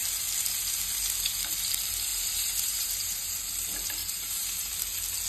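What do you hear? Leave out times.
Kingfish steaks coated in red masala sizzling in hot oil on a flat tawa pan.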